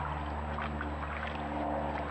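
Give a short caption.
A moose feeding on grass at close range.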